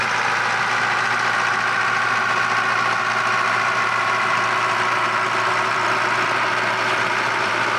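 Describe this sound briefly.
Fendt tractor's diesel engine running steadily while pulling a trailed potato harvester, mixed with the harvester's working machinery and a steady whine.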